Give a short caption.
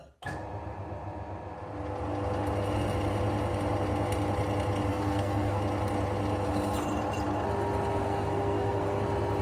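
Benchtop drill press running and drilling its twist bit into square steel tubing.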